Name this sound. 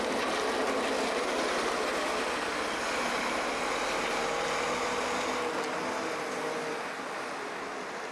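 bus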